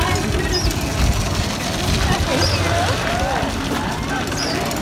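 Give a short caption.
A low, steady rumble with faint voices of people talking in the background.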